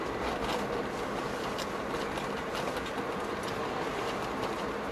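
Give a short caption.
Steady road and engine noise inside a moving car's cabin, with a few faint clicks and taps.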